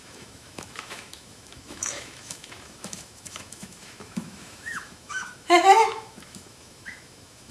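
Pomeranian puppy whining in short high squeaks, with a louder yip about five and a half seconds in, among light clicks.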